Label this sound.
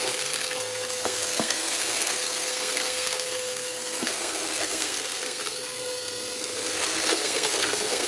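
vacuum cleaner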